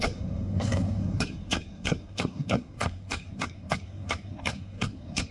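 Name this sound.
tool strikes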